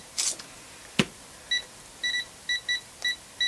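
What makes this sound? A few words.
multimeter beeper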